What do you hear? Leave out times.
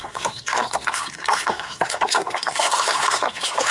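Soapy water sloshing and splashing in a plastic basin as a hand scrubs a plastic toy dinosaur under the surface.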